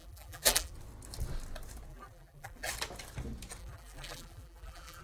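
Handling of a small cardboard trading-card pack box: light rustling and taps as its flap is opened, with a sharper click about a second in.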